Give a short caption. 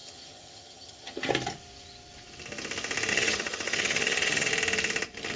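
Small SVS twin oscillating cylinder model steam engine running on steam, a faint, fast mechanical chuffing and clatter.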